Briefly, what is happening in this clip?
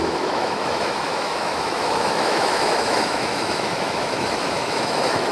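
Motorcycle riding at road speed: steady wind rush over the microphone mixed with engine and tyre noise, with a humming drone that comes and goes.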